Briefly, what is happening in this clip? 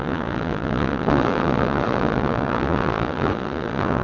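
Steady wind rush over the microphone of a moving motorcycle, with the motorcycle's engine and tyre noise blended in beneath.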